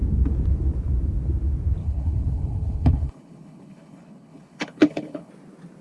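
Low, even rumble of wind on the microphone, which stops abruptly about halfway through. It is followed by a few sharp clicks and taps of a plastic jar held against an outboard motor's housing to catch draining oil.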